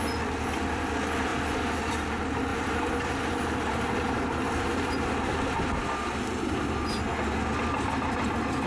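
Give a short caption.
Heavy diesel earthmoving machinery, a bulldozer and dump trucks, running steadily under load.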